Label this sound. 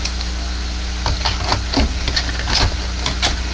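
clicks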